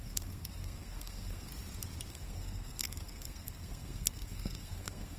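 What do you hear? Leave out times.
Wood fire burning in a fire stand: irregular sharp crackles and pops over a low, steady rumble.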